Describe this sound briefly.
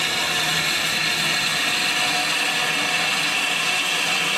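Steam locomotive 30120, an LSWR T9 4-4-0, hissing steam as it draws slowly alongside the platform.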